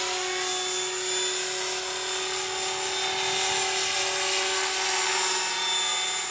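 Battery-powered radio-controlled model helicopter in flight: a steady, high-pitched whine from its motor and spinning rotors, fading slightly near the end.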